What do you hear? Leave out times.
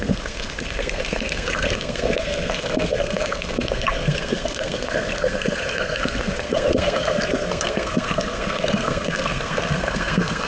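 Muffled sloshing and gurgling of water around a camera held at and just under the sea surface, with scattered small clicks.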